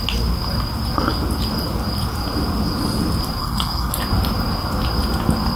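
Siamese kitten eating canned wet food from a plastic dish: faint, scattered small clicks of chewing and licking.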